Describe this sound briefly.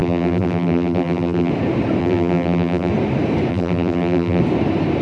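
Steady low rumble of engine and airflow noise inside a jet airliner's passenger cabin in flight.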